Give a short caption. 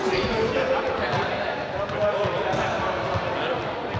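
Overlapping voices of people talking, echoing in a large sports hall, with repeated thuds of balls hitting the hard floor.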